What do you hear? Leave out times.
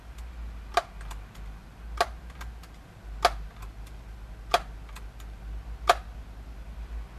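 Daisy PowerLine 901 multi-pump pneumatic air rifle being pumped.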